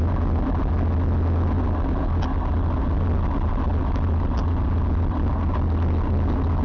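Steady, loud wind rumble and road noise on a bicycle-mounted camera riding along, with a few light clicks or rattles partway through.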